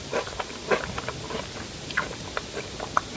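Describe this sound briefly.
Close-miked biting and chewing of a Pukupuku Tai, a fish-shaped wafer snack filled with aerated chocolate.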